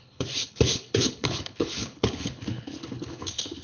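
Hands rubbing and patting self-adhesive wallpaper down onto a cardboard box: an uneven run of scuffs and light taps, about a dozen in four seconds.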